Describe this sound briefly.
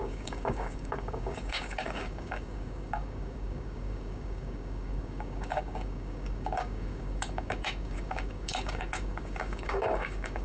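Hard plastic clicks and knocks as mains plug adapters are handled and one is slid and snapped onto a plug-in power supply. The clicks come irregularly, a dozen or so.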